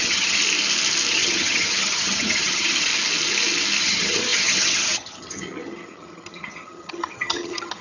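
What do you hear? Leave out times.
Water running steadily from a bidet faucet into the ceramic bowl.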